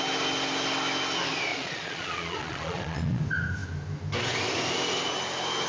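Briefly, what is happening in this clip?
Electric jigsaw cutting through a wooden panel, its motor whining steadily.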